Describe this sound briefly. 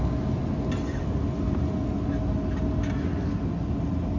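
Oyster omelettes sizzling on a round griddle, with a metal spatula scraping and tapping now and then over a steady hum.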